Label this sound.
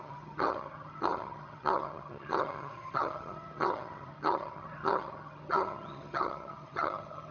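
dog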